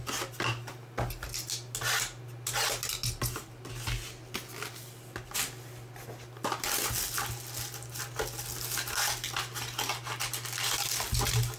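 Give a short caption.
Hands opening trading-card packaging: a steady run of irregular crinkling and crackling as a box is opened and a foil pack wrapper is torn and peeled back, over a steady low hum.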